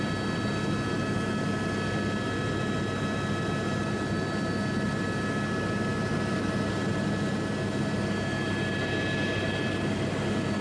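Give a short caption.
Helicopter in flight heard from inside the cabin: steady, loud rotor and engine noise with a constant high whine over it.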